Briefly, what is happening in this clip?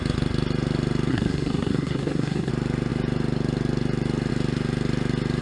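Honda GC160 single-cylinder pressure-washer engine running steadily at speed on a newly fitted replacement carburetor.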